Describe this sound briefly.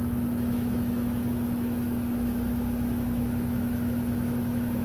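Handheld heat gun running steadily: an even motor hum with a rush of blown air.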